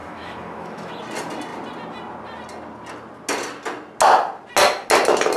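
A budgerigar chattering softly, then, from about two thirds of the way in, a quick string of loud, sharp clattering knocks as a plastic toy bird is knocked about against the wire cage.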